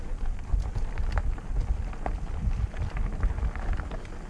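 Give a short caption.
Mountain bike riding fast down a dirt singletrack: tyres crunching over the trail, wind rumbling on the helmet microphone, and the bike rattling over bumps.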